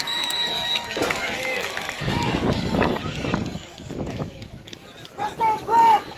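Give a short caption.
Voices of players and spectators calling out along a football sideline.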